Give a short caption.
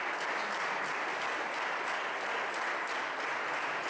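Audience applauding: a dense, steady mass of hand claps that keeps on without a break.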